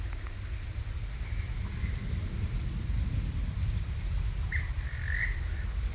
Xizhi, New Taipei City - Nature sounds
New Taipei City, Taiwan, 16 July 2012, ~08:00